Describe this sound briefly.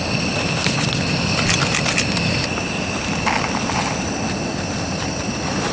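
Seaside outdoor ambience: a low wash of waves and wind under a steady high-pitched insect chorus.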